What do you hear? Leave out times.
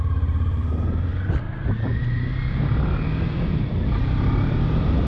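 Kawasaki Ninja 400's parallel-twin engine heard from the rider's helmet as the bike rides through town.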